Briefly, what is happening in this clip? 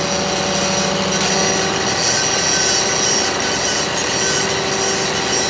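Heavy crane machinery running steadily: a dense, even mechanical noise with several steady whining tones over it.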